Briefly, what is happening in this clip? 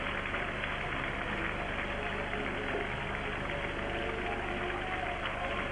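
Audience applauding steadily, a dense even clatter of many hands, with faint voices in the crowd.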